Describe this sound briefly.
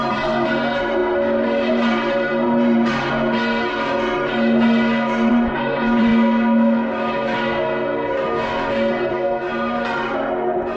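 Large church bells ringing at close range inside the bell tower.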